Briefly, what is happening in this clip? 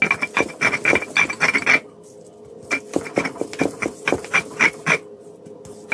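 A stone hand roller (mano) worked back and forth over a stone metate, grinding boiled plantains into dough.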